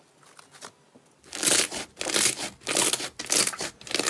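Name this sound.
slime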